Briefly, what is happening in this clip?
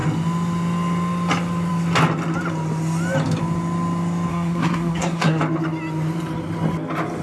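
Komatsu PC210 hydraulic excavator's diesel engine running steadily under load while digging, with a steady high whine over the engine note and several sharp knocks and clanks as the bucket works the sand.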